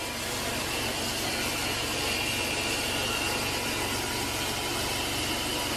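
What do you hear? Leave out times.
Carpet-cleaning extraction equipment running steadily: a loud vacuum and motor drone with a faint steady whine.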